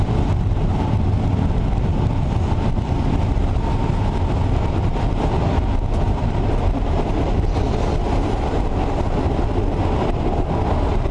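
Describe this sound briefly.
Passenger train running along the track, heard from on board: a steady, loud low rumble of wheels and carriage.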